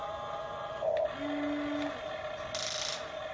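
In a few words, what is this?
toy excavator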